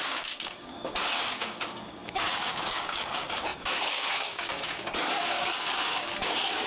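A hammer repeatedly smashing a toaster oven: six blows a little over a second apart, each a sharp bang followed by a clattering crash.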